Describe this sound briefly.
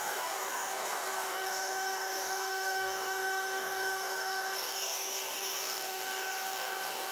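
Festool plunge router running steadily with a high motor whine as it cuts a groove in MDF, while a Parkside PPWD 30 A1 wet-and-dry workshop vacuum extracts the dust through a hose taped to the router.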